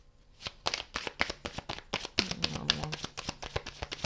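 A deck of tarot cards being shuffled by hand: a quick run of papery flicks and slaps that starts about a second in and keeps going.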